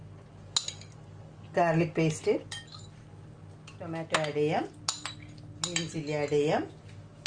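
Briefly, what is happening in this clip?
A metal spoon scraping and clinking against a steel plate and stainless steel pot as sliced onions and ginger-garlic paste are scraped in. There are several squeaky scrapes and a few sharp clinks.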